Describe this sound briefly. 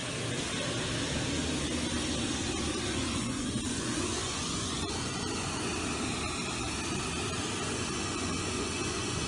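Very, very loud steady hiss-like test noise from a large loudspeaker, spread evenly from deep bass to high treble and measuring about 101 decibels on a sound level meter.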